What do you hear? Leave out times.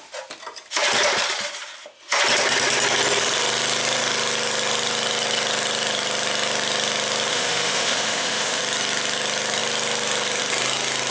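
1973 Briggs and Stratton edger's single-cylinder engine, now fitted with a muffler, being started: a few sputters.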